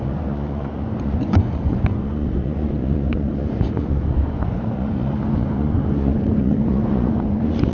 Zabrušany, Česká republika - odkaliště elektrárny Ledvice
voda s popílkem teče z dlouhých potrubí a odtéka do jezera